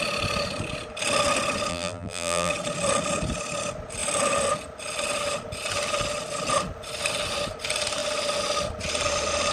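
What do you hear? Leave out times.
Electric wood lathe spinning a wooden vessel while a hand-held turning tool cuts into it: a continuous rasping scrape over a steady tone from the machine, broken by many brief gaps as the cut eases off.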